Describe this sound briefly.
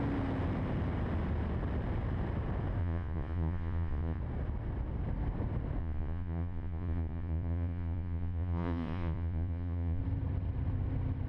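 Bracket dragster's engine heard from the cockpit: it runs low and steady on the starting line.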